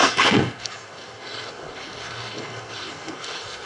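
A plastic drinking straw stirring silica-thickened epoxy resin in a small plastic cup. A quick clatter of sharp taps comes at the start, then only faint stirring.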